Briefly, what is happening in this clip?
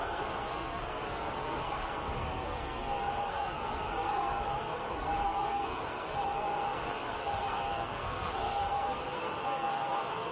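Jet airliner running on the apron: a steady whine over a broad rumble.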